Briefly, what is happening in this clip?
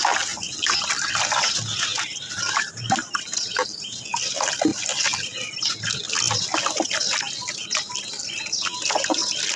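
A block of dry red dirt crumbling in the hands.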